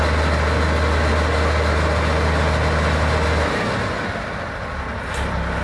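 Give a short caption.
FTI fire truck's engine idling steadily with a deep, even hum.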